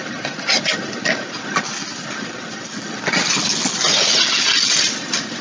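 Small boxes and packaging being handled: a few light clicks and taps, a knock about two and a half seconds in, then a couple of seconds of rustling.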